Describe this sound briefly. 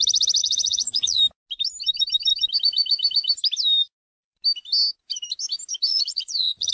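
European goldfinch singing: bouts of rapid twittering chirps and fast trills, broken by short silent gaps.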